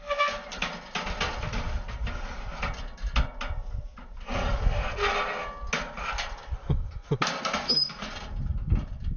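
Aluminium extension ladder clattering and knocking as it is lifted away from a steel grain bin and repositioned, over a steady low rumble.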